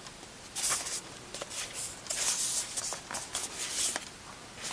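A cardboard knife box being handled and opened by hand: faint scraping and rustling of card sliding against card in several short bursts, with a few light taps.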